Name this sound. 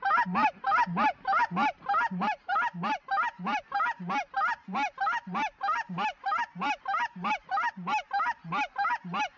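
goose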